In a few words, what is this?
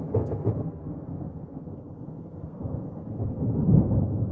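thunder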